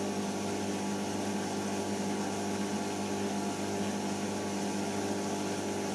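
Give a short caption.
Hoover Optima OPH714D washing machine on its final spin, the drum turning at a steady speed with the motor giving a steady whine.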